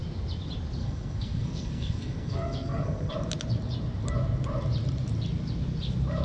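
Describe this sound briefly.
Cat eating from a coconut-shell bowl right beside the microphone, with close chewing and licking clicks.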